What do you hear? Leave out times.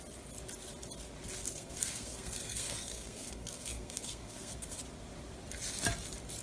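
Spatula folding a wet, floury soda-bread dough in a bowl: faint, irregular scraping and squishing strokes.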